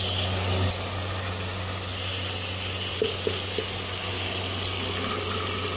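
Meat and spices sizzling in hot oil in a pot. The hiss drops to a quieter, steady level about half a second in, and there is a single knock about two and a half seconds in.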